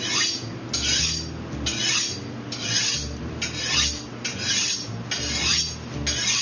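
Kitchen knife drawn stroke after stroke along a steel honing rod, each stroke a short metallic scrape, in a steady rhythm of roughly one a second.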